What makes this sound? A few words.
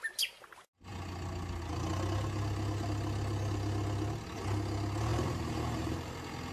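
engine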